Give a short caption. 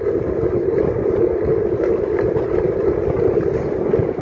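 Wind rushing over the microphone of a camera on a moving bicycle, mixed with road and traffic noise, with a few sharp clicks. The noise changes abruptly several times where the footage is cut.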